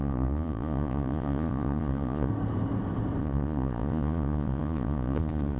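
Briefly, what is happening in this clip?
Car driving slowly on a rough, patched country road: a steady low engine and tyre rumble.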